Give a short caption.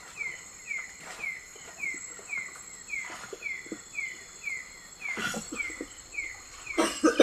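Night chorus.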